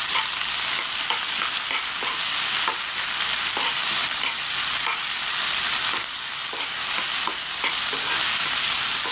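Sliced onion, tomato and green chilies sizzling in hot oil in a small frying pan while a spatula stirs them, with frequent light clicks and scrapes of the spatula against the pan.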